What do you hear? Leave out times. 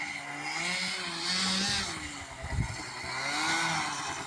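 1979 Scorpion Whip snowmobile's two-stroke engine, run without its hood, revving up and easing off as the sled is ridden across the snow, its pitch rising and falling.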